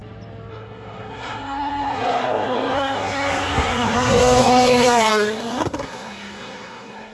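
Rally car coming flat out, its engine pitch climbing through several upshifts, loudest about four to five seconds in, then a quick drop in pitch as it goes by and fades. A steady droning tone sits under it at the start and again near the end.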